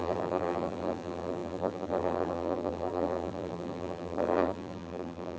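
Steady wind and traffic road noise picked up by a camera riding along a highway bike lane, with a brief louder whoosh about four and a half seconds in.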